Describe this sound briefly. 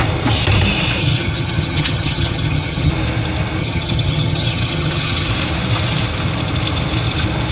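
Gyoza-wrapper rolls filled with avocado and cheese frying in oil in a frying pan, a steady sizzle.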